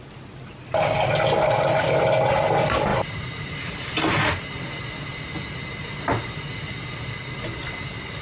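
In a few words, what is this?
pouring water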